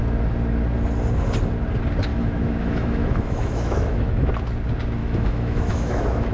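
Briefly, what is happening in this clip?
Sailboat's engine running steadily while motor sailing through calm water.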